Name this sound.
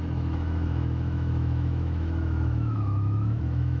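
UTV engine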